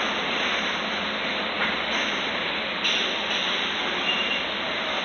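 Steady, loud machine noise with a few faint clicks.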